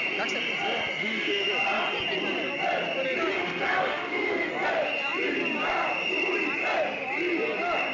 up to 10.000 protesters demanding elections and shouting: everybody to the streets! let's go to the HDZ headquarters! (HDZ is the rulling conservative party)